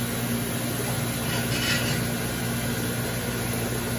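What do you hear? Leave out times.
Steady machine hum with scattered metal clanks as wire grates and fry-basket holders are set into emptied stainless-steel deep fryers.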